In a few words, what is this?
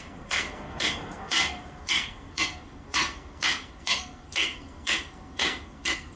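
ice chipping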